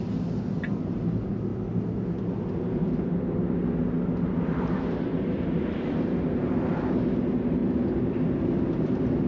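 Road and tyre noise inside the cabin of a Tesla electric car driving along, a steady hum that grows slightly louder as it picks up speed; an oncoming car passes about six seconds in.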